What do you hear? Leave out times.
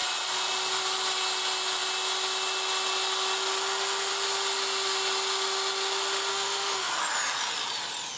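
Electric right-angle drill with a sanding pad, power-sanding a workpiece that is spinning on a wood lathe.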